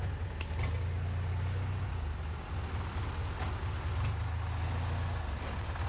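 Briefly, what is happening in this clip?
Engine of a modified off-road 4x4 running steadily as the vehicle crawls along a muddy trail.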